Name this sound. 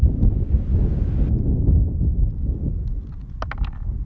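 rifle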